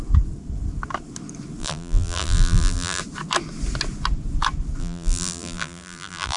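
Irregular sharp metallic clicks and clacks from hands working the action of a scoped rifle, with the loudest click near the end.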